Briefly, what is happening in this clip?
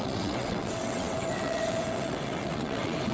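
Passenger coaches of a departing train rolling past at low speed, their wheels knocking irregularly over rail joints, with a thin wheel squeal that comes and goes.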